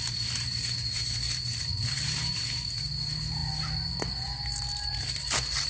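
Steady high-pitched insect drone from the surrounding forest, holding one tone. A few sharp clicks come over it, the loudest about five seconds in.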